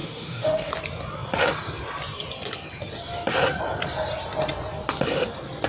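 A metal spoon scooping baking soda out of a plastic jar: faint scattered scrapes and clicks as the spoon digs into the powder and knocks against the jar.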